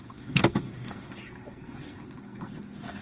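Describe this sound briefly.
Handling noise: scattered clicks and knocks with rustling as a caught walleye and fishing rod are handled.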